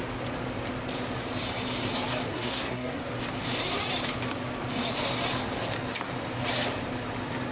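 Wiring harness being pulled and worked through the engine bay, rubbing and scraping against plastic and metal parts in short, irregular bursts of a zipper-like rasp. A faint steady hum sits underneath.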